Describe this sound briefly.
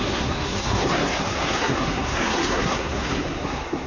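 Wind buffeting the microphone and seawater rushing and splashing along a sailboat's hull as it sails through choppy water.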